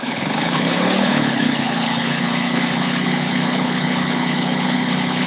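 Small single-cylinder engine of a Chinese Zodiac moped-style motorcycle idling after a kick start; its pitch wavers up and down for the first couple of seconds, then settles to a steady idle.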